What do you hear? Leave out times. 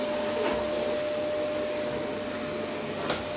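Canister vacuum cleaner running steadily with a constant motor whine.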